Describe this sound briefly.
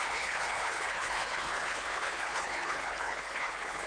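Crowd applauding in a sports hall, slowly fading.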